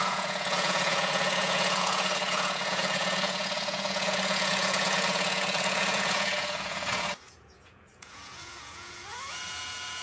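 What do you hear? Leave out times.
Bench scroll saw running and cutting a thin wooden plate into wheel-rim rings, a steady machine noise with a hum.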